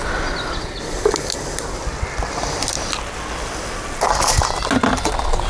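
Metal garlic press worked by hand over a pan: scattered small clicks, then a cluster of clicks and knocks about four to four and a half seconds in, the sharpest about four and a half seconds in.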